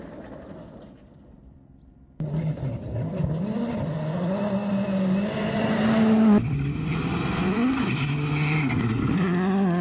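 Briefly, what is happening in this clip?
Rally car engines on a gravel stage, heard over several separate passes: revving hard, the pitch climbing and dropping again and again through gear changes, with gravel spray and tyre noise. The sound changes abruptly a few times between passes.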